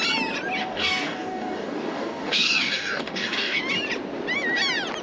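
A flock of laughing gulls calling again and again: many short, high calls that fall in pitch, some overlapping, over a steady wash of surf and wind.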